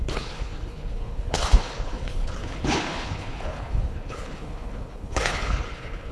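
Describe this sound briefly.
Badminton rackets striking a shuttlecock in a rally, beginning with the serve.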